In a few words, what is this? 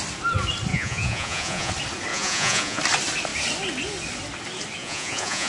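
bird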